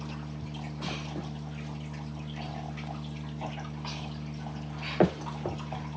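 A dog and a person play-wrestling on a carpeted floor: soft scuffling and small clicks with a few sharp thumps, the loudest about five seconds in, over a steady low hum.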